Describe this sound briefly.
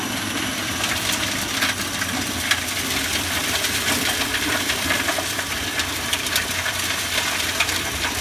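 Tracked forestry mulcher working through brush and hedge: a steady low engine drone under load, with the rotor head crushing and splintering wood.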